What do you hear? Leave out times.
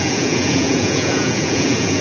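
RUK three-head flatbed cutting machine running while cutting a printed packaging sheet: a loud, steady machine noise with a faint high whine throughout.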